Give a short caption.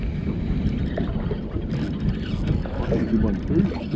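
A fishing reel being wound, its mechanism clicking, while a hooked fish is played, over steady wind and water noise on the boat.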